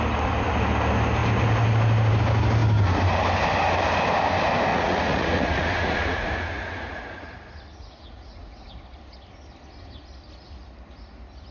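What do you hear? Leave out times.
Class 67 diesel locomotive.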